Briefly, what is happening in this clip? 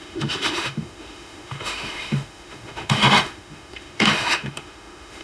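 A fork scraping and clinking on a plate in several short bursts while cutting into flaky puff pastry.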